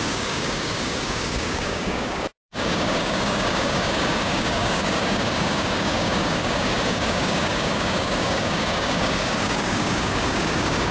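Steady, loud rush of a mountain waterfall pouring into a rock plunge pool. It cuts out abruptly for a split second twice, about two and a half seconds in and near the end, and is a little louder after the first break.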